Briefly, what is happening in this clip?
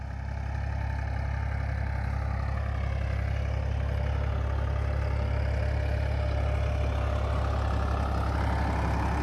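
Farm tractor's diesel engine running steadily under load while pulling a ridging implement through the soil.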